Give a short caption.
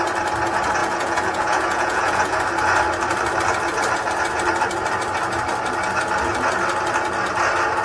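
Innova longarm quilting machine running steadily as it stitches a long basting stitch across the top edge of a quilt.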